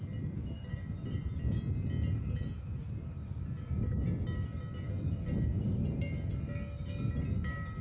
Feldberg, Bismarckdenkmal - cowbells
as I approached the place all i could notice were cow bells in dense fog. within the few minutes of recording the whole hill slope cleared of the fog and dozens of cows grazing were to be seen in the distance.